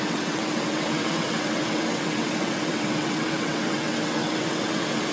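Steady whirring, fan-like noise with a constant low hum underneath, unchanging throughout.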